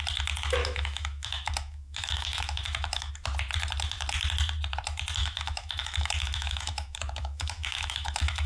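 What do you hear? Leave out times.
Fast, continuous typing on a mechanical keyboard with Gateron Milky Yellow linear switches, an aluminium plate with plate foam and GMK keycaps.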